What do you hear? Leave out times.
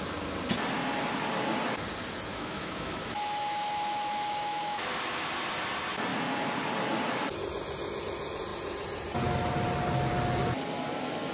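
Industrial wide belt and edge sanding machines running.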